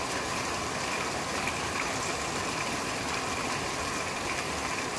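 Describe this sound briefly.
Steady rain falling on a corrugated roof: a dense, even patter of drops on the sheeting.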